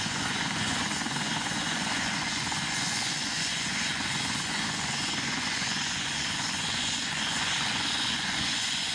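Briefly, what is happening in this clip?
Eurocopter EC135 P2 helicopter running on the ground with its main rotor turning: a steady turbine whine over rotor noise.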